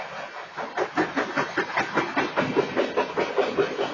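BNSF diesel locomotives rolling past, their wheels clacking over the rail joints in an even rhythm of about five knocks a second that starts about a second in.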